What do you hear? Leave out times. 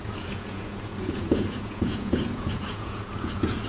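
Marker writing on a whiteboard: faint scattered taps and scrapes over a steady low electrical hum.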